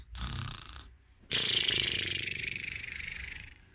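A person imitating snoring for a sleeping toy: a short rough in-breath about half a second in, then a long breathy, fluttering out-breath from about one and a half seconds in that fades away.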